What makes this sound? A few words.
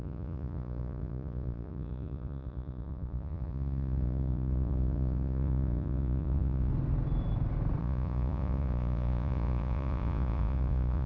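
motorcycle engine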